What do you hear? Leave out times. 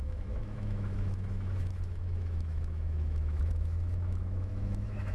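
Audi car's engine heard from inside the car while driving, the revs rising and falling with the throttle.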